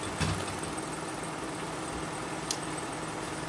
Soundscapes > Urban
Splott - Ambience Engine Noise Cars Vans Birds Train - Railway Street
fieldrecording, splott, wales